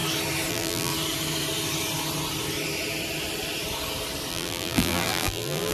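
Coin-operated car-wash vacuum running with a steady hiss and hum as its nozzle sucks at shampoo-foamed car carpet. About four and a half seconds in there is a knock, after which the suction's tone rises in pitch.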